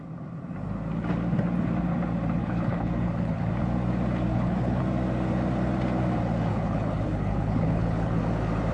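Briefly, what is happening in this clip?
JCB backhoe loader's diesel engine working under load as the front bucket pushes and levels rubble.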